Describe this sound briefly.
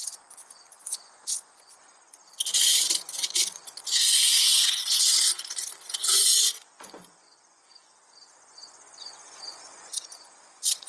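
Glass gemstones clicking against one another as they are set one at a time into a floating paper boat, loading it to test how much weight it holds before sinking.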